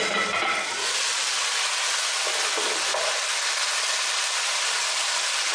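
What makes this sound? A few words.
frying food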